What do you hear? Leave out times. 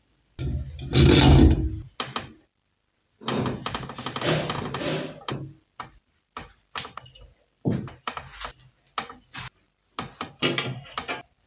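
Workshop handling sounds in short separate bursts: steel parts knocked and set down on a wooden bench, an adjustable wrench turning nuts, and wooden pieces knocked together.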